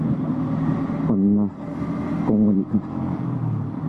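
Motorcycle engine running steadily under way at low road speed, a continuous low hum with road and wind noise.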